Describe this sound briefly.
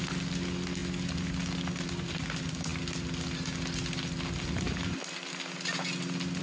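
A building fire crackling.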